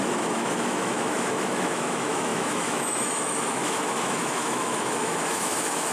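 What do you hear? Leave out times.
Heavy dump trucks running and moving past at close range: a broad engine and tyre rumble.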